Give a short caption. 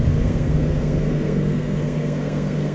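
Steady low machine hum with a low rumble underneath that gradually fades.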